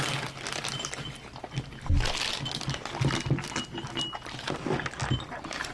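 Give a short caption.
Dogs and a woman crunching and chewing Gorebap, a dry puffed whale-shaped cracker snack, in irregular crisp crunches and clicks, thicker in a few spells.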